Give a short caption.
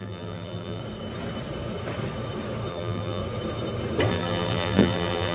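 Metal lathe boring out a hole in a rusty steel plate, with the boring tool squealing in a steady high pitch.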